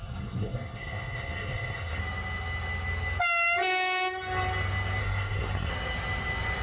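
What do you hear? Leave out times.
Train rumbling past.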